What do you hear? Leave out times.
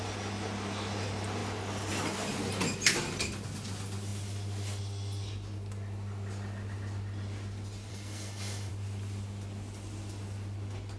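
Traction elevator car doors sliding shut.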